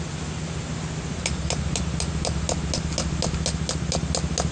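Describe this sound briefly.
Tent guy lines being tightened and pegged.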